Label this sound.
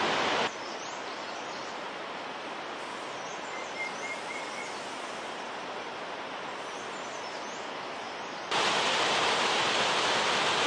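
river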